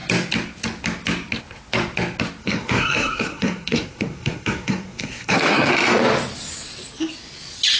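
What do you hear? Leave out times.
A spoon clinking and scraping against a bowl in quick, uneven taps as banana is mashed into yogurt and condensed milk, while a hungry baby monkey cries out several times in short, high, rising calls.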